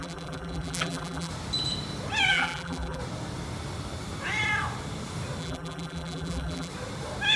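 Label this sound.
cat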